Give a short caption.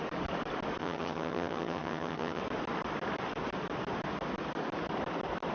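Steady rush of river water, an even hiss with a few faint ticks.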